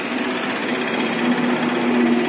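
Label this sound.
engine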